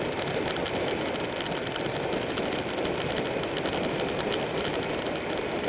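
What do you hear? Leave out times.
Motorcycle riding at speed: steady wind and road noise over the running engine of a Buell 1125R V-twin, heard from a camera mounted on the bike.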